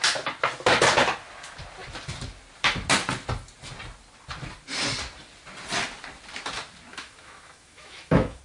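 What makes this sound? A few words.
handling noise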